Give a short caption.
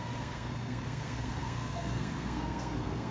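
Steady factory-floor background noise: a continuous low machinery hum under an even hiss.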